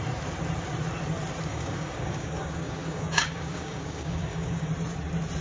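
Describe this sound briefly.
Steady low machine hum in a home kitchen.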